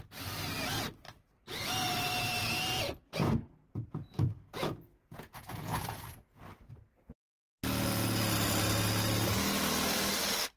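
Cordless drill driving deck screws into wooden porch decking in two short runs, with clicks and knocks of handling between. Near the end a Craftsman cordless jigsaw cuts a deck board in one steady run of about three seconds.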